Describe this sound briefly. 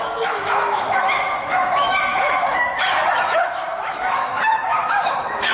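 A pack of dogs barking over one another, a dense, unbroken din of many overlapping barks.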